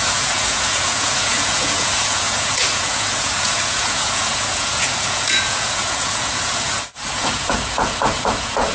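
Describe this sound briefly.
Eggs sizzling steadily in a hot frying pan with onion.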